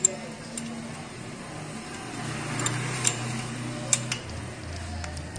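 A handful of sharp, irregularly spaced metal clicks from a 10 mm wrench on a motorcycle valve-adjuster lock nut at the rocker arm, as the nut is tightened to lock in the set valve clearance.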